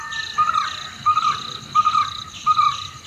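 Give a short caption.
Wild birds calling over a steady, high-pitched insect drone.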